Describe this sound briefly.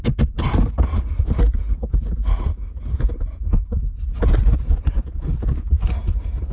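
Close handling noise of hands fitting and routing a corrugated plastic drain hose inside a jet ski hull: scraping, rubbing and irregular knocks over a low rumble.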